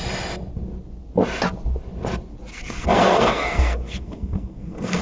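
A person's breathing close to the microphone, with one noisy breath about three seconds in and faint handling noises around it.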